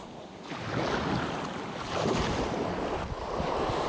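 Small waves washing up on the sand, with wind buffeting the microphone; the noise swells about two seconds in.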